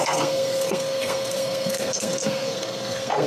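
A few light clicks and scrapes of hand tools on the fittings at the main oil screen under an aircraft radial engine, over a steady hum.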